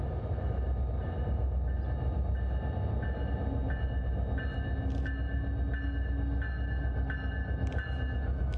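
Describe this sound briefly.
Commuter train approaching with a steady low rumble.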